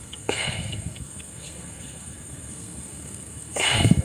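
Hands squelching and sloshing in a water-filled mud hole, with two short wet bursts, one about half a second in and a louder one near the end. A steady high insect trill runs underneath.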